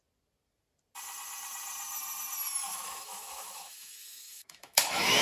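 A small electric motor whirring with a faint whine from about a second in, dropping in level near four seconds; after a sharp click near five seconds it runs again much louder with a steady high whine.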